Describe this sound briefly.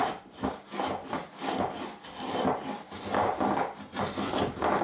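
Hand router plane shaving a groove in soft wood.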